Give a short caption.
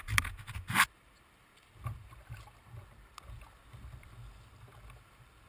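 Whitewater rushing and splashing against a Jackson Coosa kayak's hull and deck as it runs a rapid, with a low rumble and irregular loud splashes.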